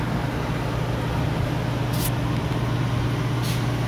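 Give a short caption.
Lincoln conveyor pizza oven running: a steady low hum of its fans and motors, with a few faint ticks.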